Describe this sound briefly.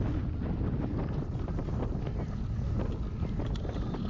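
Wind buffeting a GoPro action camera's microphone over the low rumble of a cyclocross bike riding over rough ground.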